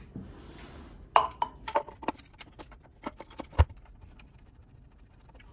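Light metallic clicks and knocks as the Land Rover Td5's centrifugal oil filter housing is handled and fitted onto the engine block. A scattered run of clicks over a couple of seconds ends in one heavier knock about four seconds in.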